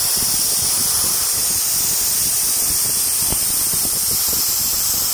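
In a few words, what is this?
spray gun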